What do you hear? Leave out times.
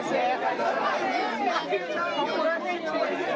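Many people talking at once, a steady babble of overlapping voices with no single speaker standing out.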